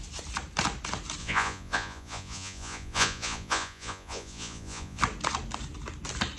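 A deck of oracle cards being shuffled by hand: a quick, irregular run of soft card clicks and flicks.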